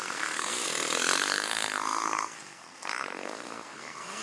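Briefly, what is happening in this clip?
KTM motocross bike engine revving hard and easing off again and again as it is ridden around a dirt track, its pitch rising and falling with the throttle.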